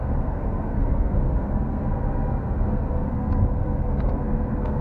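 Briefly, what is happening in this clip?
Road and engine noise inside a moving car, picked up by a dashcam: a steady low rumble with a faint steady hum running through it.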